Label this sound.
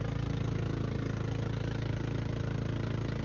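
boat engine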